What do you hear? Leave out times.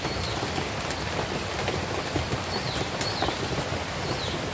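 Steady rain falling on surfaces, with many small sharp drop impacts.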